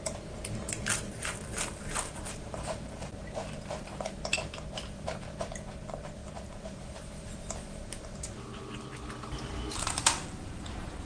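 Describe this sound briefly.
Close-miked chewing of flaky puff pastry.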